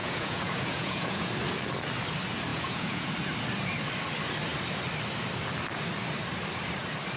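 The massed sound of a huge flock of black birds overhead: a steady hiss that eases slightly. A single sharp click comes about six seconds in.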